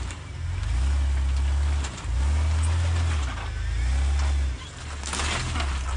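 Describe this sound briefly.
Jeep TJ's engine running at low revs as it crawls over a stump and rocks, the note swelling and easing several times as throttle comes on and off.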